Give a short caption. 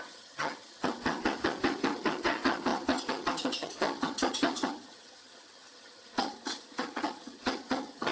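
Metal spoon clacking against a cooking pan as the goat-offal kata kat mixture is stirred, over a steady sizzle.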